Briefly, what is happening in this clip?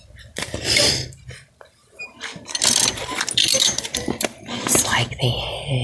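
Fuzzy blankets being rummaged and pulled around on metal store shelving, with rustling and knocking close to the phone's microphone in irregular bursts.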